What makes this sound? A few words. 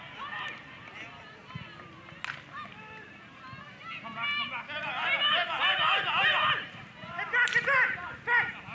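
football crowd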